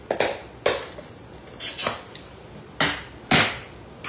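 Rubber-stamping supplies being handled on a craft table: about seven light, sharp clicks and taps at uneven intervals, the loudest near the end.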